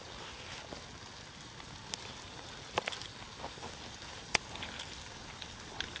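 Small wood campfire crackling: a steady hiss with sharp, irregular pops, the loudest a little past halfway through.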